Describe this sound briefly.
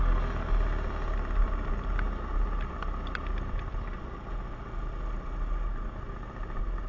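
Racing ride-on lawn mower's engine running steadily under way, heard from on board over a gusting low rumble.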